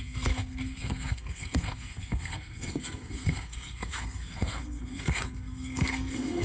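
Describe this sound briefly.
Stack of Topps baseball cards being flipped through by hand, card by card: soft clicks, flicks and scrapes of card stock sliding over card stock.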